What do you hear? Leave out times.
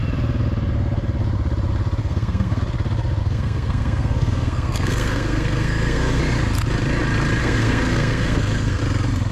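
Kawasaki KLX230's air-cooled single-cylinder four-stroke engine running as the dirt bike rides rough singletrack, with a few clattering knocks late on.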